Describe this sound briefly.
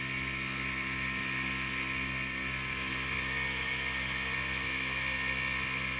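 Outboard motor of a small aluminium skiff running steadily under way, a constant engine hum that holds the same pitch throughout.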